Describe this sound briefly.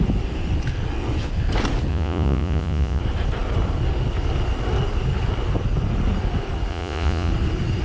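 Wind buffeting an action camera's microphone while a mountain bike rolls fast down a dirt and gravel trail, with steady tyre rumble and several short knocks and rattles from the bike over bumps.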